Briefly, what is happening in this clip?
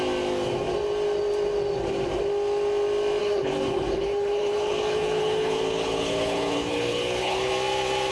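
V8 race car engine at racing speed, heard from inside the cockpit, its revs climbing and falling through the gears.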